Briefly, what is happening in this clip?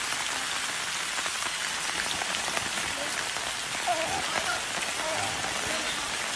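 A steady, dense hiss of water.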